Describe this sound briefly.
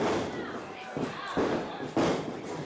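Repeated heavy thuds and slams of bodies hitting a wrestling ring's canvas, mixed with people shouting and calling out between the impacts.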